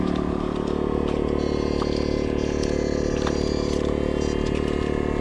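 A steady mechanical drone made of a stack of even tones, unchanging in pitch, with a few light clicks and scrapes over it.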